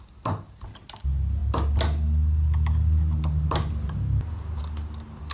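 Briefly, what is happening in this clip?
Hand woodworking on a hardwood tenon: scattered sharp taps and knocks of tool and wood.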